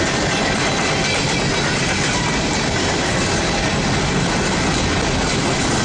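Norfolk Southern coal train's steel hopper cars rolling past at close range: a steady, loud rumble of wheels on the rails, with clickety-clack.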